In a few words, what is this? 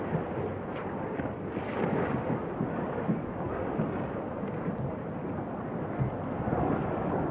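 wind noise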